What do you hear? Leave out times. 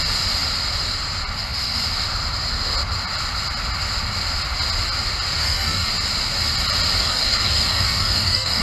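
Steady rush of air on the microphone in a fast glide under a Nevures Rafale 13 wing with the trims fully released, with low buffeting throughout.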